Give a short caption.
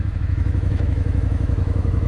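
Suzuki Intruder VS800's V-twin engine running steadily at low road speed, heard from on the bike, with a few short knocks.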